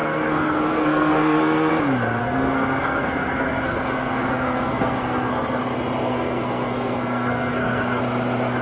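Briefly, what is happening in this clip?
Kawasaki ZX-6R inline-four engine heard from the rider's seat, pulling with slowly rising revs.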